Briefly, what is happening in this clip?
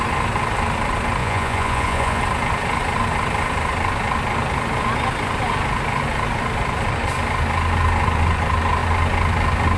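A large bus's engine idling close by over steady road traffic.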